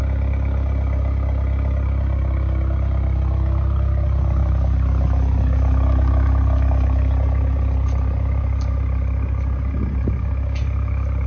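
Mercedes-Benz W177 A-Class engine idling steadily, heard at the exhaust tailpipes as a loud low drone that swells slightly about halfway through. A few faint clicks come in the second half.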